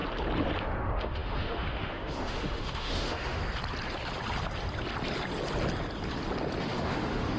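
Seawater splashing and rushing over a surfboard's deck as it is paddled through choppy water, with wind and water buffeting the board-mounted camera's microphone in a steady low rumble.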